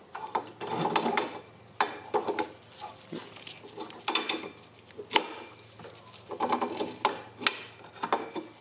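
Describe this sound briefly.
Metal clinks, knocks and scraping as a go-kart's rear brake caliper and carrier are handled and fitted onto the axle. The sounds come in scattered clusters over a steady low hum.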